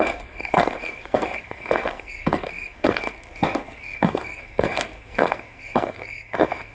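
Footsteps of a person walking at a steady pace, about one and a half steps a second.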